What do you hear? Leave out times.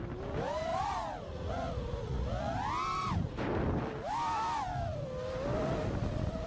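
A 6S FPV quadcopter's brushless motors and propellers whining, heard close up from the camera on the drone. The pitch swings sharply up and down with quick throttle punches and flips.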